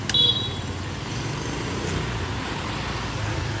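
A steady low hum of motor vehicle noise, with a couple of sharp clicks and a brief high-pitched beep about half a second in.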